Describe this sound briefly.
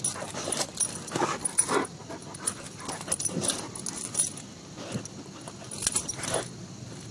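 A dog sniffing at close range: short, irregular sniffs and clicks. A faint steady high hiss runs underneath.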